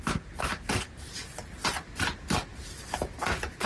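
A deck of tarot cards being shuffled by hand: quiet, irregular card slaps and rustles, a few a second.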